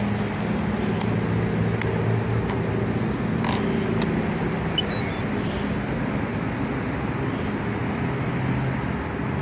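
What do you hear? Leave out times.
Small FPV quadcopter's brushless motors running with a steady low hum.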